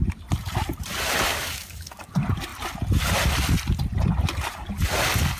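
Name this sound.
bucket bailing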